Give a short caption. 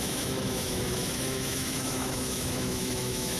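1993 Kawasaki 650SX stand-up jet ski's two-stroke twin engine running at a steady cruising speed, holding one even pitch, over a steady hiss of water spray along the hull.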